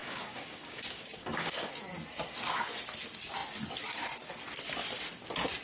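Boxer dogs at play, a dog whining softly, among scattered sharp clicks and knocks.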